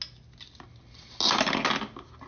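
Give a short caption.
Velcro ripping apart as the slices of a plastic toy pizza are cut with a toy knife: a dozen or so short rips, irregularly spaced, with light plastic clicks between them as the pieces are set down.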